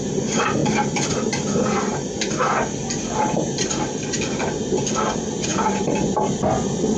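Irregular clinks and taps of kitchen utensils against a metal cooking pot as ground red pepper is added to the plantains, with a few louder knocks about two-thirds of the way through.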